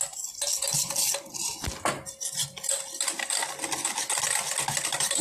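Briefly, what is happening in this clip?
Wire whisk beating flour batter in a steel bowl: quick, rapid clicking strokes.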